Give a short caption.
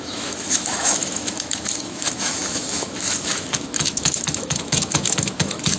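Masonry work: a small trowel scraping and tapping wet cement mortar, and stone bricks being set and pressed into place, giving a run of small scrapes, grits and clicks.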